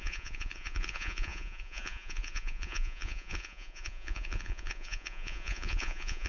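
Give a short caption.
Mountain bike ridden fast down a rough dirt trail: wind buffeting the action camera's microphone as a steady low rumble.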